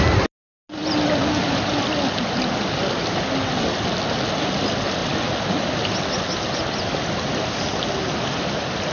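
Wind buffeting the phone's microphone for about a second, then a brief cut to silence, followed by a steady soft outdoor hiss.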